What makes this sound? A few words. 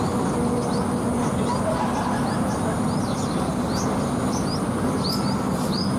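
bird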